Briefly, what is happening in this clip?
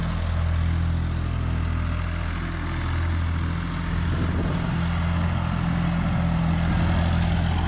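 Massey Ferguson 253 tractor's three-cylinder diesel running steadily under load as it circles pulling a box blade through loose soil.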